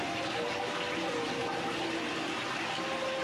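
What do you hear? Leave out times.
Hot-spring water pouring from a spout into a stone outdoor bath and spilling over its rim: a steady rush of running, splashing water.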